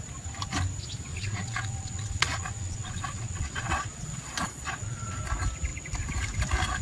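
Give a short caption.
Outdoor ambience: a low rumble with scattered small clicks and knocks from handling, a steady high whine and a few brief chirps.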